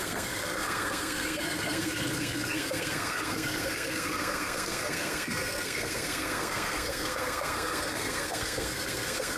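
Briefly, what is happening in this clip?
Small waves lapping and trickling against the hull of a fishing boat, faint and steady.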